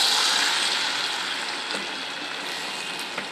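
Okra (bhindi) masala sizzling in a pan, the hiss gradually fading, with a couple of faint taps in the second half.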